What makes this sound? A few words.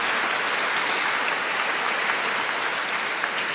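applause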